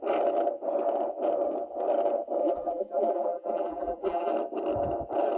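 A Facelake fetal Doppler, its probe pressed to the side of the neck, plays a loud, regular whooshing pulse, a little under two beats a second. It is the adult's own heartbeat in the neck's blood flow, not a fetal heartbeat.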